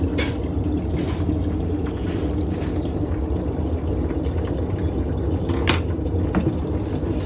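Steady rushing hum of a portable mini glassblowing furnace running, with a few sharp clinks of metal glassblowing tools, the loudest about five and a half seconds in.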